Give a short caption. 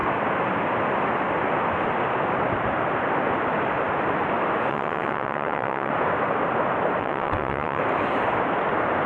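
Mountain stream rushing over rocks and through small riffles.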